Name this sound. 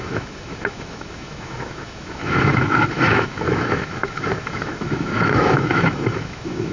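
water splashing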